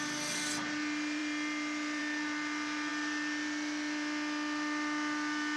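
Hydraulic mooring winch on a ship's deck running under lever control: a loud, steady mechanical hum holding one pitch, with fainter whining tones above it. A high hiss over it stops about half a second in.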